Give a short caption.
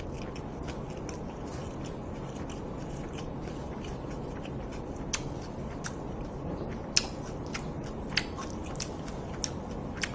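Close-miked chewing of a mouthful of food.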